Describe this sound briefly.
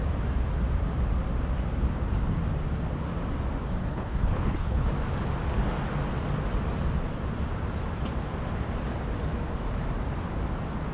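Road traffic on a city street: cars passing with engine and tyre noise.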